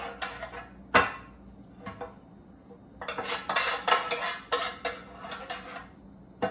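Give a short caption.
Metal spoon scraping and clinking against a metal loaf pan while scooping sauce out of it, in four bursts of quick strokes with a few sharp single clinks between them.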